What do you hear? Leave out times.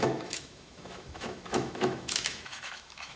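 Hands and a screwdriver working inside an opened iMac G5, around the hard drive and its mounting.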